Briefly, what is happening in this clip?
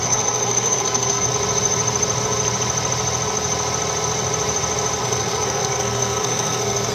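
A metal lathe running steadily while a carbide-insert tool makes a facing cut across a model brake drum, with a high steady whine over the machine's hum.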